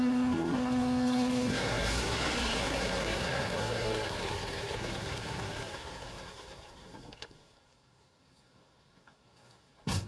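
A held droning tone stops about one and a half seconds in. Then a car engine goes past with a falling pitch and fades away over several seconds. A click follows, and near the end one sharp knock.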